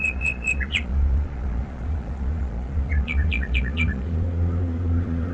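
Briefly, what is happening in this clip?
Small birds chirping in short bursts.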